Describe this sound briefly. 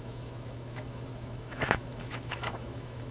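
A paper picture book being handled and opened.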